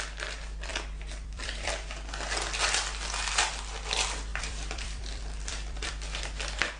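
Gift wrapping crinkling and rustling in irregular bursts as a small package is unwrapped by hand, dying down near the end.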